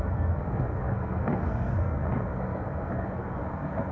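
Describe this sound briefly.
Steady low background rumble with a faint hum, broken by about eight short, sharp clicks at irregular intervals.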